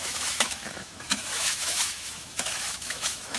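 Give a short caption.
Ice shavings and slush crunching and scraping in irregular strokes as they are cleared from a freshly augered ice-fishing hole, with a few sharp clicks.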